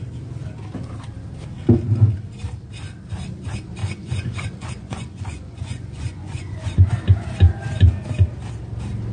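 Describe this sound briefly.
Stiff paintbrush scrubbing the steel basket and magnet of a 12-inch subwoofer.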